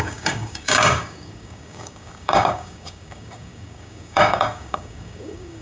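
Metal spoon knocking and scraping against a glass baking dish and a ceramic plate: a few soft scrapes, then three sharp clinks about one, three and nearly four and a half seconds in.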